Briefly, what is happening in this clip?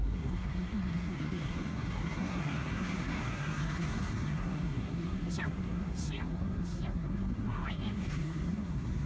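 Steady low rumble of a car's engine and tyres heard from inside the cabin while driving, with a few brief snatches of voices.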